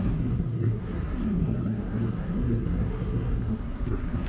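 City street traffic: a motor vehicle's engine running close by, a low, steady noise.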